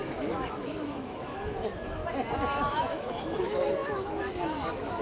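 Spectators chattering at the trackside: several voices talking over one another, with no single clear speaker.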